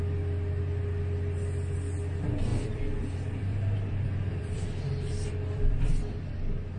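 Komatsu PC3000 mining excavator heard from inside its cab: its engine and hydraulics make a steady low drone with a faint steady whine above it. A few heavy thumps come about two and a half, five and a half and six and a half seconds in, the loudest about five and a half seconds in, as the bucket's load of rock drops into the haul truck's bed.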